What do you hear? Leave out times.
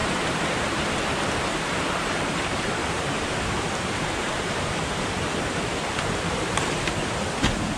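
Steady rushing water of a forest creek, an even wash of noise with no pauses.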